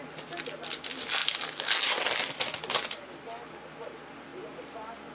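Foil trading-card pack wrappers crinkling and crackling as they are handled, loudest in the first half. A single sharp click comes near the end.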